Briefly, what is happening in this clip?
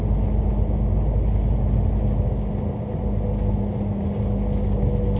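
Cabin sound of a Dennis Enviro500 MMC double-decker bus under way: engine and drivetrain running steadily with road noise.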